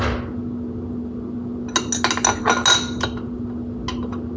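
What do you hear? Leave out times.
Glass stirring rod clinking against the inside of a glass beaker as a solution is stirred during a titration: a scatter of sharp clinks.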